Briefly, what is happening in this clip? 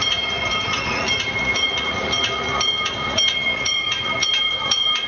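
Gasoline-powered miniature amusement-park ride train running steadily along its track.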